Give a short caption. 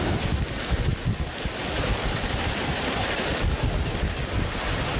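Hurricane-force wind buffeting the microphone in uneven gusts, over the rush of storm-surge waves breaking and washing across the water.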